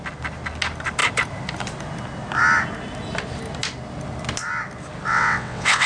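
Scattered small plastic clicks and taps as a yellow RJ45 Ethernet plug is fumbled at and pushed into a MacBook Pro's Ethernet port, the sharpest of them the loudest sounds. A bird calls three short times in the background, about two and a half seconds in, then twice near the end.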